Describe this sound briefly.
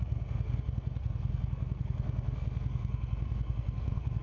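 Cruiser motorcycle engine idling steadily.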